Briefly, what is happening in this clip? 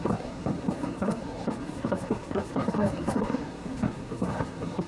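Hands patting and pressing raw ground meat into a glass loaf pan.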